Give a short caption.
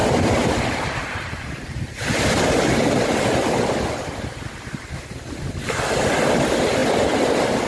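Sea waves washing in and drawing back.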